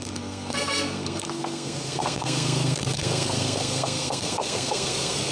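A motor vehicle engine running, a steady hum that swells to a peak about three seconds in as the vehicle passes. A few light clicks of a taillight bulb socket being fitted into its housing come after the peak.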